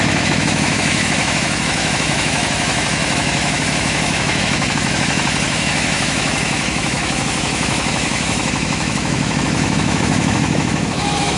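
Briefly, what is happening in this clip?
A homemade machine-driven band-saw mill running steadily while its band blade rips through a short teak log.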